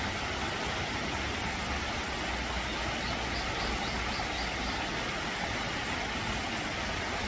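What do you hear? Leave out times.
Shallow mountain stream rushing over rocks and small cascades: a steady, even splashing rush. Faint high chirps come through a few times.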